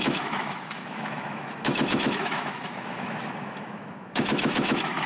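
M2 .50 caliber heavy machine gun on a HMMWV firing three short bursts about two seconds apart, the last the longest at six or seven rounds. Each burst echoes across the range as it dies away.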